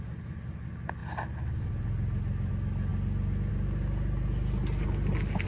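Third-generation Toyota 4Runner's engine running steadily as the truck crawls slowly up a rutted trail. It gets louder about one and a half seconds in under more throttle and eases off near the end.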